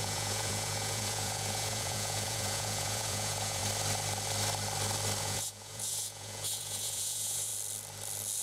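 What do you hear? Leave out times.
Belt grinder running with a steady motor hum while a steel blade cut from a reciprocating saw blade is ground against the abrasive belt, hissing and scraping in stretches.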